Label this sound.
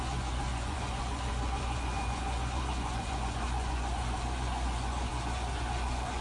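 machine hum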